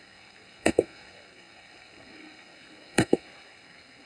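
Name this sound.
click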